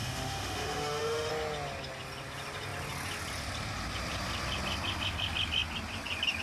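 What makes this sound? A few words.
truck engine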